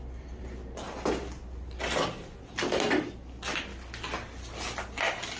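A door knocking and scraping as it moves, with a short creak near the middle: a run of bumps about half a second to a second apart, starting about a second in, over a steady low hum.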